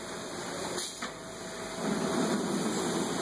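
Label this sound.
palletizer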